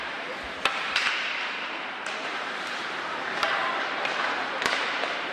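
Ice hockey play: sharp clacks of sticks and puck, about a second in and again near four and five seconds, over a steady rink din.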